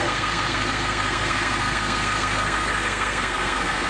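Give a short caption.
Ford pickup truck engine idling steadily, cold, just got running again after water was cleared from its fuel.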